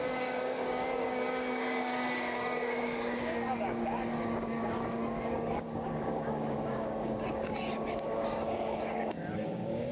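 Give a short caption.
Snowmobile engines running at a steady pitch.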